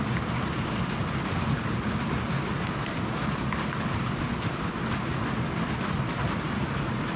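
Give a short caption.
Steady rain falling on the shop roof, an even hiss, with a few faint clicks as the knife is handled in its sheath.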